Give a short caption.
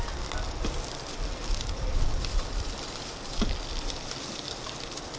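Chicken thighs sizzling on a wire grill over hot charcoal, a steady sizzle full of small crackles and pops.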